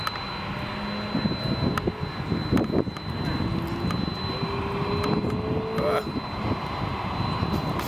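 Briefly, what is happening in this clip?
Lexus IS300's inline-six engine working hard through an autocross cone course.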